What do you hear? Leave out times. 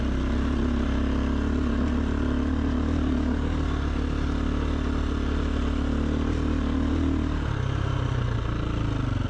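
Dirt bike engine running steadily on a trail ride, its pitch rising and falling with the throttle.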